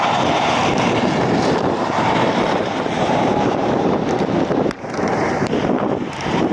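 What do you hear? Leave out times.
Gusty storm wind rushing across the microphone, with traffic going by on the highway.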